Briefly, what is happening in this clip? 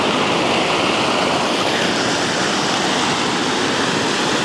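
A steady rushing noise.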